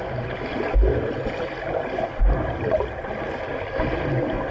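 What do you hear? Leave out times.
Water heard from underwater in a swimming pool as a swimmer does front crawl: a muffled rush of churning water and bubbles, with irregular low thumps from the strokes and kicks.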